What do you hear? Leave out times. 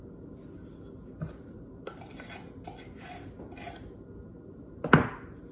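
A knife scraping across a measuring cup of gluten-free flour to level it.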